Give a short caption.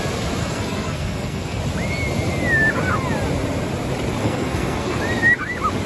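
Ocean surf breaking and washing up the sand: a steady rushing noise with slow swells in loudness.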